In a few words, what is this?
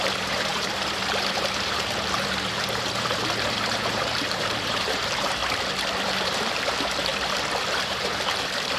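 stream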